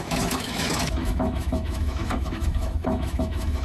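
Irregular light clicks, taps and rubbing as electrical cable and a screwdriver are handled against the sheet-metal box of a manual transfer switch.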